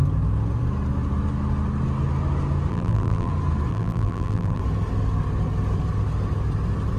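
Dodge Ram's 5.9-litre gas V8 pulling under acceleration, heard from inside the cab. The engine note climbs over the first couple of seconds, then drops to a lower note about four seconds in. The engine runs on freshly replaced spark plugs and wires.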